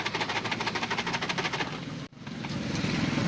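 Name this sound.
plastic container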